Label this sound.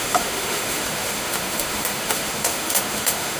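taps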